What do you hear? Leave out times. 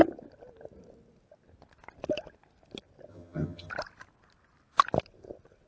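Muffled underwater clicks and knocks picked up by a camera in a waterproof housing, coming irregularly.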